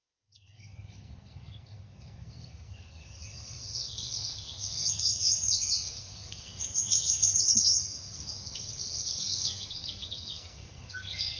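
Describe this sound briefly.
Several forest birds singing, overlapping chirps and quick high trills.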